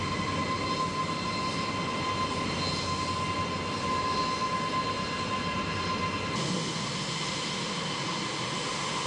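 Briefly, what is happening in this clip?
B-52 bomber's jet engines running on the ground: a steady whine with a high tone over rumbling noise.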